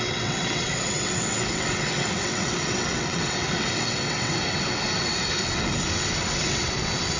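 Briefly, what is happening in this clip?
MH-60S Seahawk helicopter running, its twin turboshaft engines giving a high whine that rises slowly in pitch over a steady rush of rotor and engine noise.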